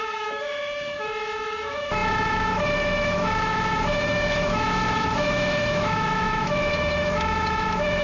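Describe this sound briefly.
German two-tone fire-engine siren (Martinshorn) alternating steadily between a high and a low note, over fire-truck engine and road noise.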